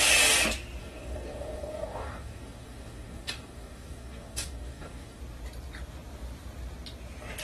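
A draw on a rebuildable tank vape (Kylin RTA on an Aegis mod): a rushing hiss of air pulled through the atomizer's airflow for under a second, followed by a few faint clicks. Another draw starts just before the end.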